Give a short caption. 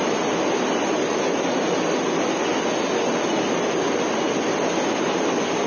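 Small waterfall plunging into a rock pool: a steady rush and splash of falling water, with an unbroken high cicada drone over it.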